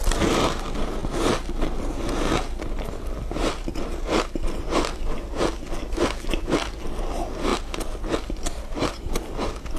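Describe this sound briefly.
Biting and chewing of frozen shaved ice coated in matcha powder.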